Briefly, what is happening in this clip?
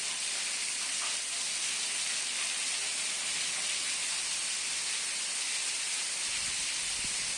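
Heavy tropical downpour: a steady hiss of rain pouring down onto the street and roofs.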